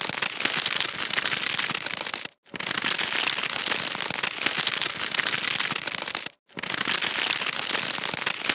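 Dry crackling, crinkling rustle laid over the picture as the sound of a centipede crawling over soil, played as three stretches of about four seconds with short silent breaks between them.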